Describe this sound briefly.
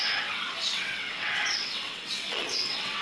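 Repeated rasping strokes of ears of white corn scraped against a metal hand grater, shredding the kernels into a plastic basin. Small birds chirp in short high calls throughout.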